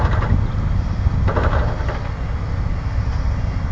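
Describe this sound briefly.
Heavy earthmoving machinery, a large tractor pulling a scraper, running as a steady low rumble.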